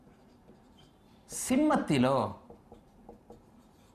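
Marker writing on a whiteboard: a few short, faint strokes, most of them in the second half, with a brief spoken phrase just before the middle.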